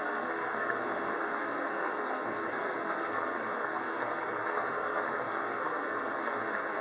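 Steady rain falling during a thunderstorm, an even hiss with no thunderclaps.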